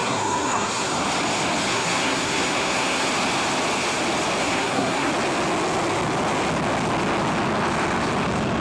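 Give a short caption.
English Electric Lightning's twin Rolls-Royce Avon turbojets running loud and steady while the jet taxis, with a thin high whine over the roar.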